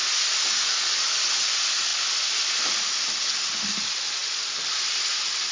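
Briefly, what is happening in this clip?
Diced beef sizzling steadily as it sautés in hot oil with onion and tomato in a frying pan.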